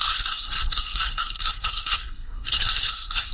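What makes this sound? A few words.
airsoft magazine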